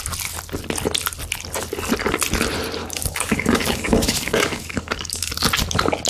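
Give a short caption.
Close-miked eating sounds: crunching bites and wet chewing of food, in a dense run of small clicks and crackles that swell several times.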